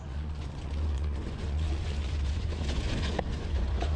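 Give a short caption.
Wind rushing over an action camera's microphone while riding a mountain bike, a steady low rumble mixed with tyre and trail noise.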